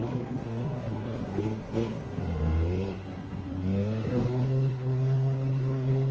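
Diesel semi-truck tractor engines idling and revving at a drag-race start line. From about three and a half seconds in they hold a raised, steady rev. There is a brief sharp noise about one and a half seconds in.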